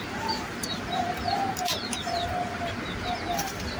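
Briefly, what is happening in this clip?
Knife cutting a large, firm guava over a plate.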